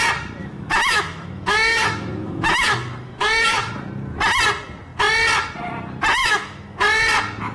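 Crested screamer calling over and over: a steady run of loud calls, about one a second.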